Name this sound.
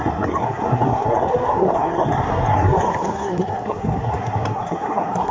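scuba bubbles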